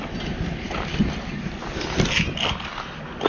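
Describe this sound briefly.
A Shimano Curado DC baitcasting reel being cranked on a lure retrieve, with ticking and knocking from the reel and rod handling over a steady rumble of wind on the microphone.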